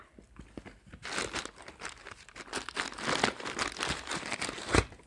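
A dog rummaging with her nose in a bag and at a crinkly foil snack packet: irregular crinkling and rustling that starts about half a second in, with a soft thump near the end.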